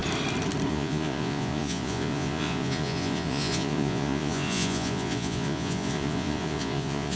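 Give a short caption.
Scratchy, crackling strokes as scale is scrubbed by hand off the hot, freshly oil-quenched steel edge of an axe head with a piece of grinding disc, so the temper colours can be watched. Under them runs a steady low rushing noise.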